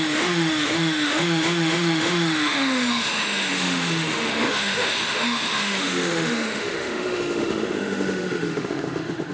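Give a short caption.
Honda NSR250R MC28's two-stroke V-twin engine idling.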